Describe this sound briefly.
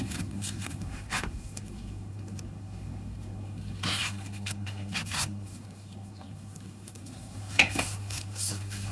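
A steady low electrical hum that starts suddenly.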